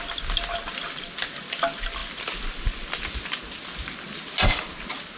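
Wood campfire crackling: scattered small pops and snaps, with one much louder pop about four and a half seconds in.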